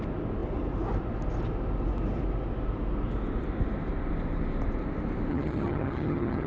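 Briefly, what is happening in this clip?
R188 subway train standing at the platform with its doors open, giving off a steady low hum as it idles.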